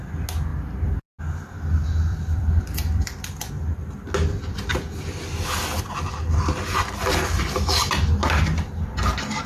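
Hands handling cardboard packaging and plastic wrap: scattered clicks and short rustles as a small box is opened, over a steady low hum.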